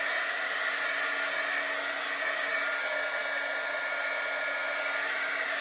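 Handheld heat gun running steadily, a constant rush of blown air with a steady motor whine.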